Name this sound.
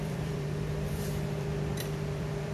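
machine hum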